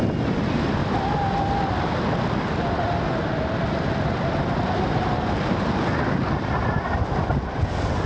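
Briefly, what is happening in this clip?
Wind rushing over a camera microphone in flight under a paraglider, a steady loud buffeting.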